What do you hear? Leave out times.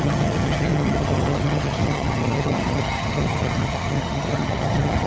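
Container freight train's flat wagons rolling past close by: a steady rumble of wheels on rail with sharp clacks now and then.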